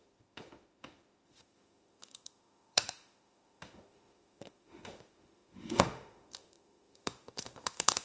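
Clear plastic tear strip being pulled off the wrapping of an AirPods Pro cardboard box: scattered crinkling and tearing crackles, with a sharp crack about three seconds in and another about six seconds in, then a dense run of crackling around eight seconds in.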